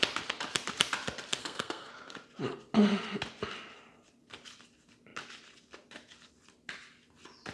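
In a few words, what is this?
playing cards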